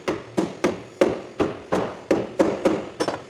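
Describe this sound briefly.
Lever chain hoist ratcheting in rapid metallic clicks.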